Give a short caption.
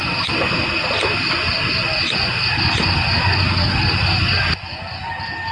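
Crickets trilling steadily in a fast pulsing rhythm.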